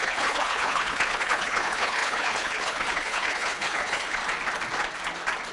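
Audience applauding, a dense patter of many hands clapping that begins to thin out near the end.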